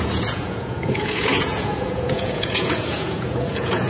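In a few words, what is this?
trowel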